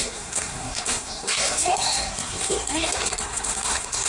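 Footsteps crunching on a gravel road, irregular steps of people walking, with voices over them.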